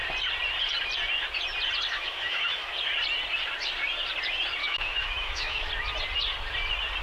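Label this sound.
animal chorus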